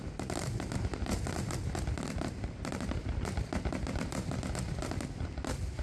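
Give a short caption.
Fireworks display.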